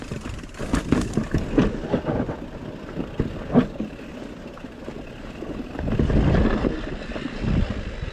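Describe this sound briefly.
Mountain bike descending a rough trail: steady tyre and rolling noise with rattles and a run of sharp knocks over bumps.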